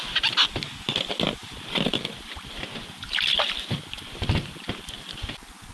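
Scattered crackles and clicks, then splashing at an ice-fishing hole as a perch is pulled up through the ice, loudest about three seconds in.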